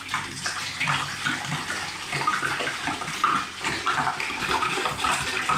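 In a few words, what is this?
pouring water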